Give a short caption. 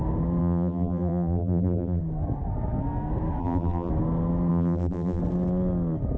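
Turbocharged Mazda Miata engine heard from inside the open car, revving hard with its pitch rising and falling several times as the throttle is worked.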